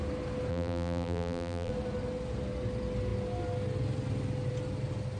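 Honda Brio's engine idling, heard from inside the cabin as a steady low hum with a constant mid-pitched tone over it.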